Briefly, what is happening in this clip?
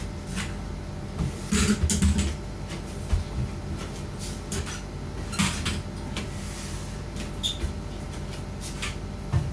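Scattered household knocks and clicks, irregular and sharp, as someone moves about the room handling things.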